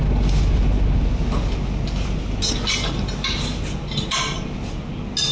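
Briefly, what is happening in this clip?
Scattered light metallic clinks and clicks from a gym leg extension machine as someone sits down and settles into it, over a steady low hum.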